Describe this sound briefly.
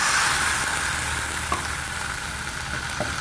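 Marinated chicken breast frying in hot olive oil in a stainless-steel pan. A few clinks and a short lull come first.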